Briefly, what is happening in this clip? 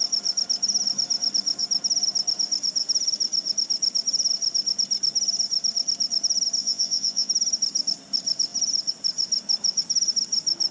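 A continuous high insect trill, rapidly pulsing, starting abruptly.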